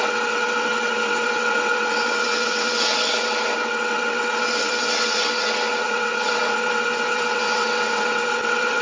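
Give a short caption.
Grizzly wood lathe running with a steady motor whine while a gouge cuts into a spinning aromatic cedar bowl blank.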